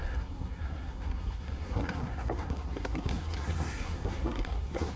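A few faint taps and rustles from photographs being handled, over a steady low hum.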